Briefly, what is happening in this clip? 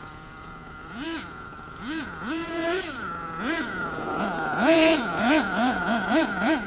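Radio-controlled car's motor revving up and down in short bursts of throttle, many quick rises and falls in pitch over a steady high whine.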